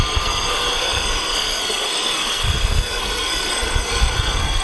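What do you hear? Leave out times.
Combination belt and disc sander running, its sanding disc grinding a metal exhaust flange flat: a steady grinding noise over a constant motor whine.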